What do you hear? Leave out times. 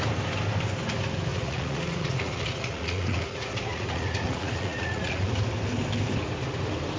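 Water from a garden sprinkler pattering steadily on leaves.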